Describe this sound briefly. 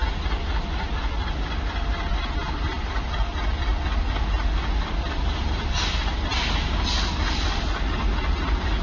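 Twin WDM3D diesel-electric locomotives running with a steady low engine rumble that slowly grows louder as the coal goods train starts away.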